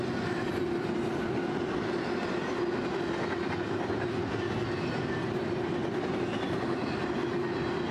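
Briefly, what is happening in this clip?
Loaded double-stack intermodal well cars of a freight train rolling past at close range: steady wheel-on-rail noise with clacking wheels and a steady drone.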